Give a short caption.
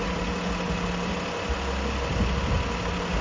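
A vehicle's engine idling.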